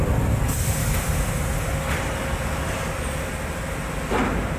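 Gottwald HMC 5506 harbour mobile crane running, a loud, steady low rumble with a faint steady hum. A short rising sound comes about four seconds in.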